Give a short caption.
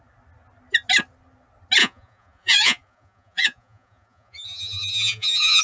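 Peregrine falcon calling loudly, close to the microphone: a few short, harsh calls.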